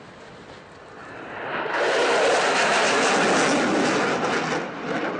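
F-16 fighter jet's engine roaring in a fast, low pass, swelling to a loud peak with a crackling edge for a couple of seconds, then easing off as it goes by.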